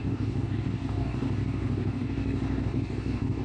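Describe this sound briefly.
Hyosung GT650R's 650 cc V-twin idling steadily through its custom-made exhaust, a low, heavy, even note with no revving.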